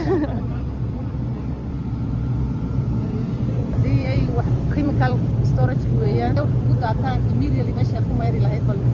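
A woman speaking over a steady low hum, with a short laugh at the start.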